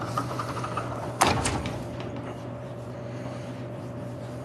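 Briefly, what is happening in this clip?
Glass entrance door being pushed open by its metal pull: rubbing, handling and several light clicks and knocks.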